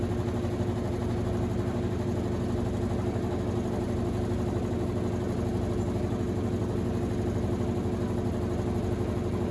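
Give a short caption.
Consul CWS12 12 kg washing machine running with a load of jeans: a steady motor hum with one constant mid-pitched tone over a lower drone.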